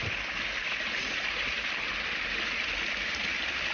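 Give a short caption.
Creek water running over small cascades, a steady rushing hiss.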